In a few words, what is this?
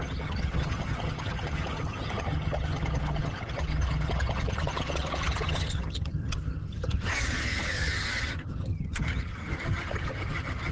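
fishing reel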